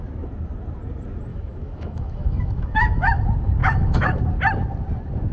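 Five short animal calls in quick succession, about halfway through, over a low steady rumble.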